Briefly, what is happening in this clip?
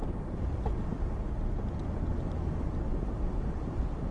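Steady low rumble inside the cabin of a 2002 Infiniti QX4 driving along a dirt trail.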